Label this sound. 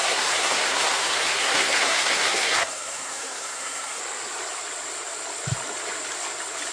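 running water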